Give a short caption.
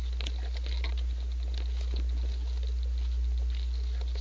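Cyclocross bike ridden over a rough dirt and gravel trail, heard through a camera mounted under the saddle: a steady low rumble of riding vibration, with scattered clicks and rattles.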